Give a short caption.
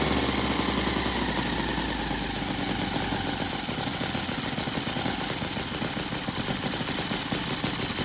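Cison miniature V-twin four-stroke engine running steadily while belt-driving a small DC generator.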